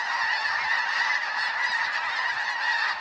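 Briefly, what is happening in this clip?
A large flock of snow geese calling together.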